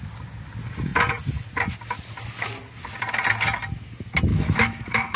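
Irregular rustles and light knocks from a plastic tub with wood shavings being handled and tipped out onto grass, in scattered clusters.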